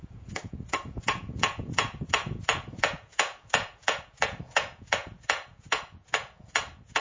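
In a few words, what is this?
hammer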